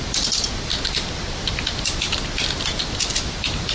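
Computer keyboard being typed on: irregular runs of quick key clicks, starting a moment in.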